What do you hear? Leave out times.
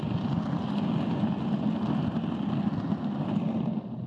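Underwater scuba sound.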